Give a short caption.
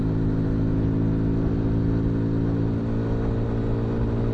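Dayun Flasher 200 motorcycle engine running under way, its note climbing slowly and steadily as the bike gathers speed, over a constant rushing noise.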